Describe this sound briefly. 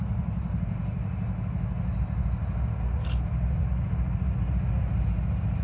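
Steady low engine rumble heard from inside a car.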